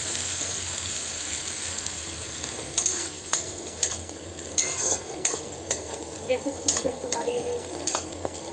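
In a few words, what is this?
frying food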